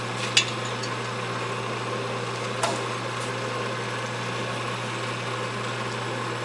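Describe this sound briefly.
A steady low machine hum from a running shop motor, with a few short metal clicks and taps as a dial bore gauge is worked into the two-stroke motorcycle cylinder to measure the freshly honed bore.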